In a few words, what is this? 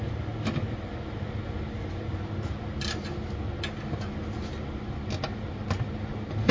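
bolts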